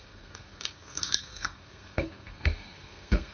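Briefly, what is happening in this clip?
Backing strips being peeled off double-sided tape on cardstock with a pick tool: faint scattered scratches and small ticks of paper and tape.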